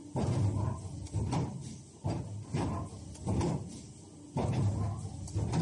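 WETRY M1050 automatic waste stripping machine cycling, about once a second a sudden knock followed by a short fading mechanical rumble, as it strips die-cut round tags from a sheet.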